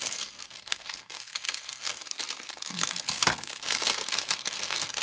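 Packaging being handled, crinkling and rustling in quick irregular crackles.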